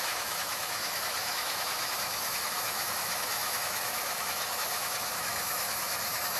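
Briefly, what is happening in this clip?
New Holland 8080 combine harvester running steadily while cutting and threshing wheat.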